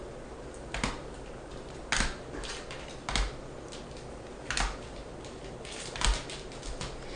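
Hard plastic magnetic card holders clacking against each other as they are shuffled through a stack one at a time, a sharp click about once a second.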